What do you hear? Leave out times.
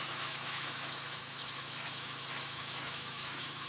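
Pressure washer spraying a jet of water onto a fossil rock to strip off sediment and algae: a faint steady hum.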